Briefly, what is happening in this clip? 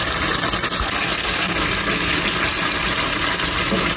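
Chicken liver stew simmering and sizzling in a nonstick wok, a steady bubbling hiss with a few light ticks as a plastic spatula stirs it.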